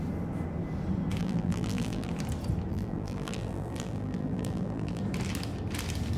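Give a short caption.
Clear plastic packaging bag crinkling and rustling, with scattered sharp clicks and knocks from handling the tripod's plastic and metal parts.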